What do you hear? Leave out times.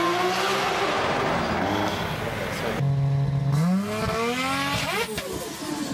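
Nissan Skyline R34 GT-R twin-turbo straight-six accelerating hard.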